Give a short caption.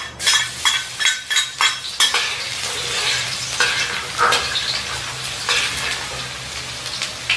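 Metal utensil knocking and scraping in a cooking pan while food sizzles in hot oil.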